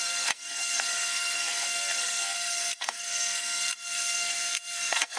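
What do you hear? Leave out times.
Steady, loud noise of a running machine with a constant high whine through it, broken about half a dozen times by abrupt drops.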